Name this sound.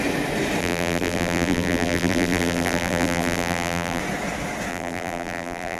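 train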